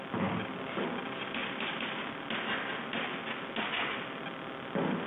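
Chalk tapping and scraping on a chalkboard as words are written by hand: faint, irregular ticks, with longer scratchy strokes about half a second in and again near the end.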